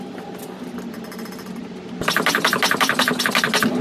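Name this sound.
bicycle pump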